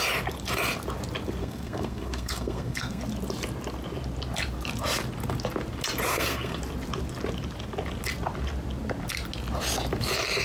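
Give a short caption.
Close-miked eating of braised pork on the bone: biting, chewing and wet mouth sounds, with irregular sharp clicks and smacks coming in clusters.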